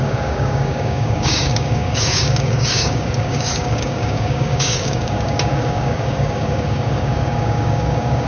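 Noodles being stirred in a stainless stockpot of boiling water, giving five or six short hissing splashes between about one and five seconds in, over a steady low roar.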